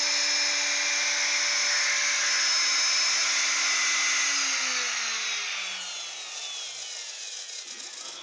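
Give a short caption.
CNC router spindle running with a steady whine while a small ball-nose bit makes a finishing pass in wood.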